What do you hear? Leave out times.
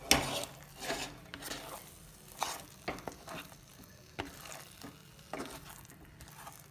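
A flat spatula scraping and stirring almond paste around a kadhai as the paste roasts in ghee on a low flame. The strokes come irregularly.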